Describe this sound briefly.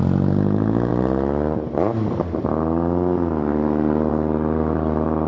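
Vehicle engines accelerating through the gears: a loud engine note climbs steadily, drops at each gear change and climbs again, several times over.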